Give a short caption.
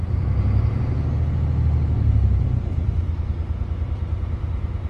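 Cabin sound of a VDL Citea SLE-120 city bus under way: its DAF PR183S diesel engine drones low under tyre and road noise.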